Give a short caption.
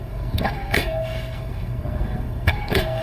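Doorbell push-button pressed again and again.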